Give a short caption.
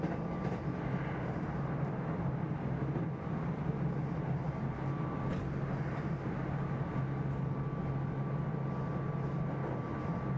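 Onboard running sound of a Kintetsu 5211-series electric train, from motor car Mo 5261, at steady speed: a continuous low rumble of wheels on rail and running gear, with a faint whine that fades in and out and occasional clicks.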